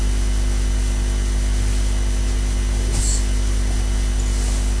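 Steady electrical mains hum with background hiss on the recording, with a brief high hiss, like a rustle, about three seconds in.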